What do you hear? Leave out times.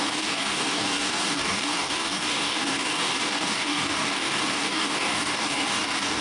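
Horizontal bandsaw mill running and sawing lengthwise through a thick hardwood cant: a steady mechanical drone from the mill's drive, with the noise of the band blade cutting through the wood.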